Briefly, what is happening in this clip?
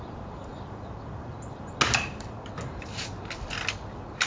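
BB gun being fired at plastic toy soldiers on a wooden rail: a string of sharp cracks and knocks from the shots and the BBs striking wood and plastic. They come at irregular intervals, some singly and some in quick runs of three or four.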